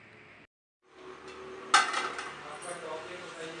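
Stainless-steel thali plate and bowl clinking and knocking as a meal plate is set, with one sharp clink about two seconds in that rings on briefly. A short break of dead silence comes about a second in.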